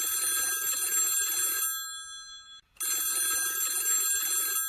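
Desk telephone ringing twice, each ring a bell-like trill of about two seconds that fades out, with a brief pause between the rings.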